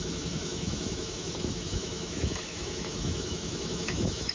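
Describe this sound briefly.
A steady hiss throughout, with a few sharp clicks as a round hammerstone strikes and rubs the edge of a stone preform being knapped.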